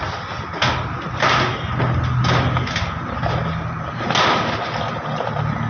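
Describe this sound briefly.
Irregular knocks and clanks of roofing work, about six in all.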